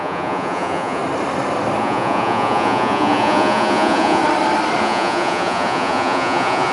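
Articulated diesel-electric hybrid city bus pulling away and passing close by, its drive running with a steady whine over the rumble of traffic, growing louder over the first few seconds.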